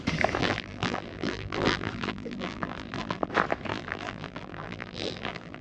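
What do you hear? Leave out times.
Footsteps of people walking on a wet, slushy paved path with snow along it, an uneven run of steps.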